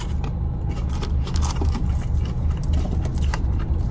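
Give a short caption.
A person chewing a breaded chicken nugget close to the microphone: faint, irregular soft clicks over a steady low hum in the car.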